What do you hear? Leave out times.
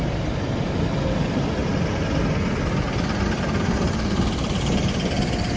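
Vehicle running: a steady low rumble.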